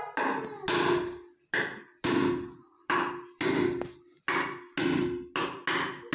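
Claw hammer driving a 3-inch nail into a wooden stand leg: about a dozen sharp blows, roughly two a second, coming a little faster near the end, each with a short ring.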